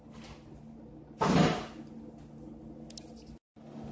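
A single short, loud knock about one and a half seconds in, over a faint steady hum, with a few faint ticks after it; the sound cuts out for a moment near the end.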